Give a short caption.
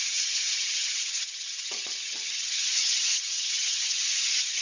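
Sliced boiled potatoes sizzling steadily in hot clarified butter in a frying pan.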